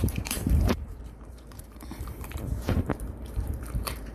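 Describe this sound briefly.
A Shiba Inu chewing and biting on a large bone-shaped chew treat, with irregular crunches and wet chomps.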